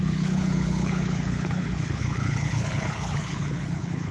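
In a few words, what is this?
engine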